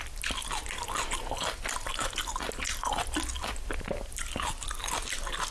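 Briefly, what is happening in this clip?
Close-up eating sounds: biting and chewing kimchi and black bean noodles, with many small crunches and wet mouth sounds.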